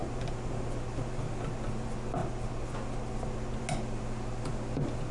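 A hand screwdriver driving screws into the metal gear-housing cover of a Makita 9227C polisher, giving about four scattered sharp clicks over a steady low hum.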